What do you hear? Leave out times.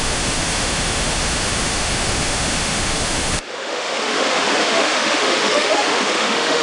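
Steady roar of water pouring over Niagara's Horseshoe Falls, heard from the brink.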